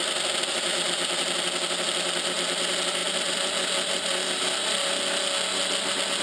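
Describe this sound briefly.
Quadrixette 30 FPV quadcopter's electric motors and propellers, recorded from the on-board GoPro: a steady, loud buzzing whine whose pitch wavers slightly with the throttle as it flies.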